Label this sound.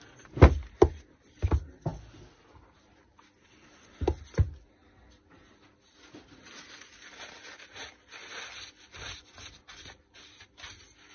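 workbench handling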